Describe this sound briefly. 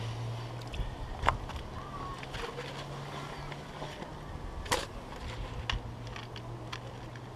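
A low engine hum that comes and goes, with a few sharp taps and knocks.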